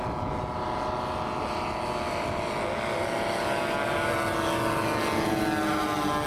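Propeller engines of several radio-controlled scale model aircraft running together in a fly-past, their overlapping notes sliding slowly down in pitch as the planes go by.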